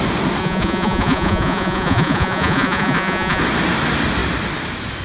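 Ocean surf breaking and washing up the sand, swelling in the middle and easing off near the end.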